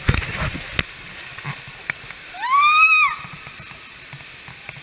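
A child's single squeal on a water slide, rising then falling in pitch, about three seconds in, over the rushing noise of the ride. A few sharp knocks in the first second.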